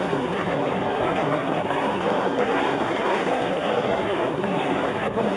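Steady rushing noise of wind buffeting the microphone, mixed with small surf waves washing up the sand.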